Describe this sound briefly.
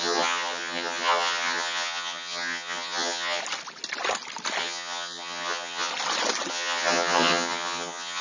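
Water splashing and sloshing irregularly as a crowd of fish thrash in the shallows inside a drawn-in fishing net, with hands and a plastic basket scooping through the water.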